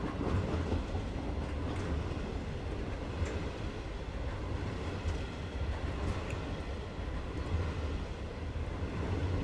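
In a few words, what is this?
freight train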